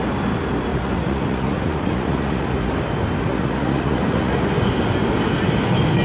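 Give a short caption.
GO Transit commuter train passing, its wheels rumbling and clicking over the rails and growing louder.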